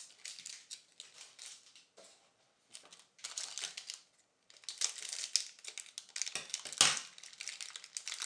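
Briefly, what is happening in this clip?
Plastic parts bags crinkling and rustling as they are opened and handled, with sharp clicks of small hard kit parts dropped or set down on a tabletop, two of them louder than the rest.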